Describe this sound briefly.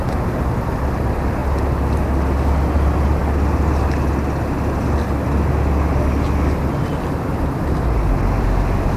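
Steady road traffic noise.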